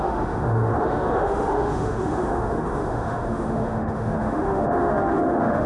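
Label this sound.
ambience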